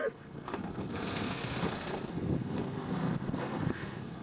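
Ford F-150 mud truck's engine running under load as it shoves a Ford Taurus, with a rush of hissing noise about one and a half seconds in.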